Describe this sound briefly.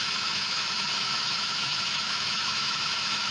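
Electric food processor running steadily at full speed, its blade blending a wet paste of minced chicken, eggs, oil and spices; a constant motor hum and whine.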